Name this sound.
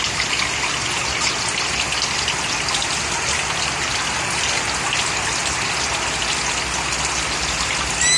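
kitten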